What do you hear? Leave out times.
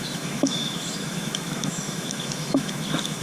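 Handling noise while a small caught fish is held and unhooked: about seven sharp taps and knocks, spaced irregularly, over a faint steady outdoor background.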